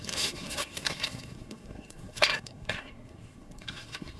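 Long metal tongs clinking and scraping as hot coals are picked from a campfire and set down on the cast-iron lid of a potjie, a string of sharp knocks and clinks, the loudest about two and a half seconds in.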